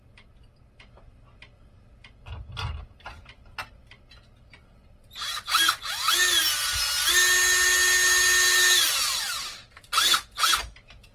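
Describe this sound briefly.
Cordless drill driving screws into a wooden board.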